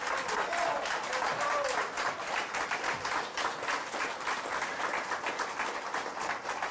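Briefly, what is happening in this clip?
Audience applauding, dense steady clapping.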